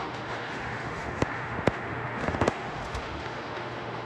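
Paper rustling with a few sharp clicks and taps as a spiral-bound planner is pulled into place and its pages pressed flat on a desk.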